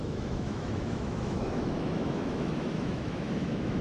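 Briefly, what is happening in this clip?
Steady wind buffeting the microphone over the wash of surf breaking on a beach.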